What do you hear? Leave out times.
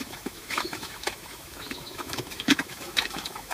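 Pigs eating: irregular chewing and crunching, a steady scatter of quiet clicks and smacks with a few louder crunches.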